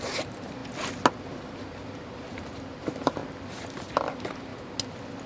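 A fabric bag being emptied onto a counter: soft rustling of the bag and a scattering of small knocks and clicks as objects come out and are set down.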